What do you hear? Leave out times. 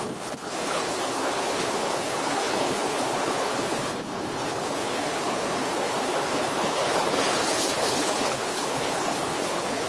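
Strong wind and choppy estuary water: a steady rush of noise.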